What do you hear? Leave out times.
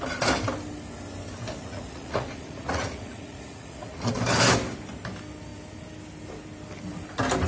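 Hydraulic crawler excavator's diesel engine running steadily while the bucket digs into soil and brush.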